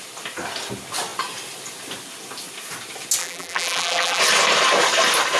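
Tinned tomato paste frying in hot groundnut oil in a stainless steel pot, which breaks into a loud, steady sizzle about four seconds in as it is stirred with a wooden spoon. A few light clicks of the utensils come before it.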